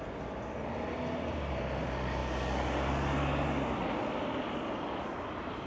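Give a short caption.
Road traffic passing on a city street.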